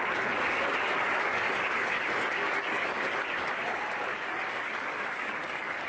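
An audience applauding, the clapping slowly dying down.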